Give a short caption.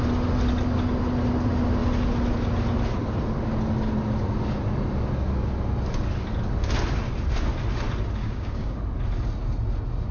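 Delivery step van's engine and road noise heard from inside the cab while driving.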